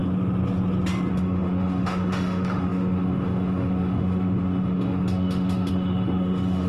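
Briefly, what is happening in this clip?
Steady low mechanical hum of commercial kitchen machinery running without change, with a few faint light clicks and clinks scattered through it.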